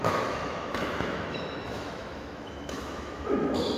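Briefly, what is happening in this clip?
Badminton rally.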